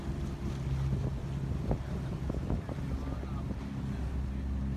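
Small boat's motor running steadily under way, with water rushing along the hull and wind on the microphone. A sharp knock comes about two seconds in.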